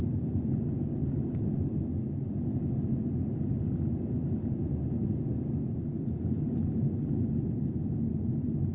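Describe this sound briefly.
Steady low rumble heard inside an airliner's cabin during the takeoff run and climb-out, the jet engines at takeoff power.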